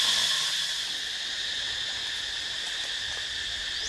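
Steady, high-pitched chorus of insects droning in dry forest.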